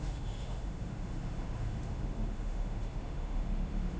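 A steady low rumbling background noise, with a few faint clicks of a metal spoon against the bowl.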